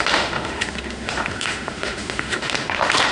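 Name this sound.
plastic wrap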